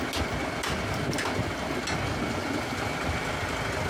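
Four or five sharp clicks and knocks, the loudest about a second in, as the cab door of a Volvo lorry is opened and someone climbs into the cab, over steady background noise.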